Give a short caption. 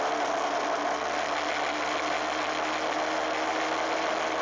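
Suzuki RMX250S single-cylinder two-stroke engine running at steady cruising revs while the bike rides along, heard from the handlebar with wind and road rush.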